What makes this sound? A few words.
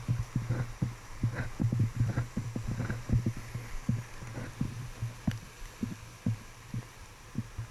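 footsteps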